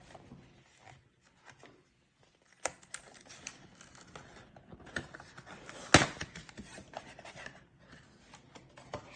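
Cardboard box being opened by hand: flaps and inner card scraping and rustling, with a few sharp clicks and snaps of the card, the loudest a little past halfway.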